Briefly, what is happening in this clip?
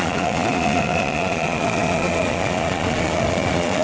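Seibu Ikebukuro Line electric commuter trains passing over a level crossing. The running noise is loud and steady, with a whine that slowly drops in pitch throughout.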